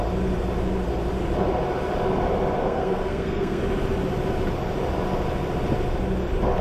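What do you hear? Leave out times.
Four-wheel drive's engine running steadily with tyre and road noise as it drives a steep, rocky gravel track.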